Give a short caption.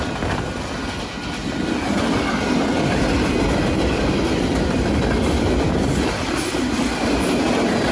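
Freight cars of a Union Pacific manifest train rolling past at a grade crossing: a loud, steady rail rumble with wheels clacking over the track, the loudness swelling and dipping as the cars go by.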